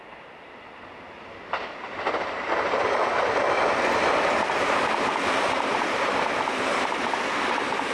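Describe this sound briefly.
Freight train hauled by EF64 electric locomotives passing close at speed.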